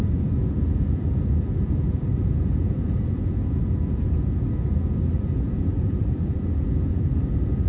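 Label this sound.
jet engine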